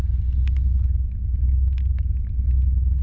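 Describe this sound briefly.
Steady low rumble of an idling vehicle engine, with scattered sharp ticks of raindrops striking the camera.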